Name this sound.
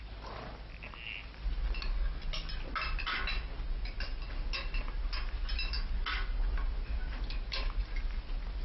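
cutlery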